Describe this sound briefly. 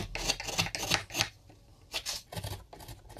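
Steel bench chisel paring a spalted beech plane tote by hand: a long series of short, crisp slicing and scraping strokes, some in quick runs.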